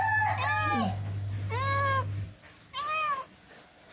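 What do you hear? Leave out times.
Calico cat meowing loudly.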